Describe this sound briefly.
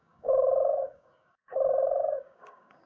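Collared doves (puter geni and deruk jawa) cooing.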